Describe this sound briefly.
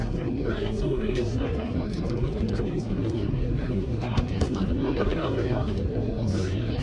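Steady low rumble of an airliner cabin, engine and airflow noise, with people's voices chatting over it.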